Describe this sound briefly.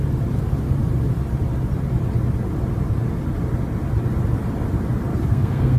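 Steady low rumble of a moving car heard from inside the cabin.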